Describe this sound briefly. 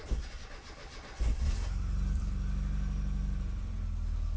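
Austin Metro 1275cc A-Plus four-cylinder engine with an SU carburettor, cold-started on a freezing day. After a few scattered knocks.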